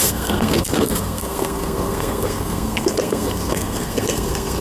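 Close-miked chewing of a mouthful of shawarma, with scattered soft, wet mouth clicks.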